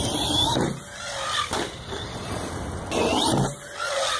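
Traxxas Slash 4x4 RC truck's electric motor whining under throttle, its pitch climbing sharply about three seconds in, with sharp knocks about a second in and again near three and a half seconds as the truck strikes the jump and lands.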